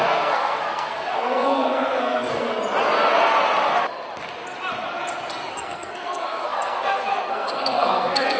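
A basketball bouncing on a hardwood gym floor as it is dribbled, with spectators' voices and chatter filling a large hall. The sound drops off suddenly about four seconds in, and short high squeaks follow in the second half.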